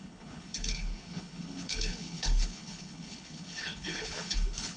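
Oil sizzling in a small enamel frying pan on a cartridge gas stove, with wooden chopsticks stirring and knocking against the pan four or five times.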